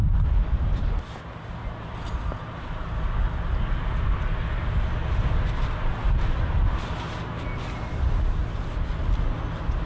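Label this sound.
background rumble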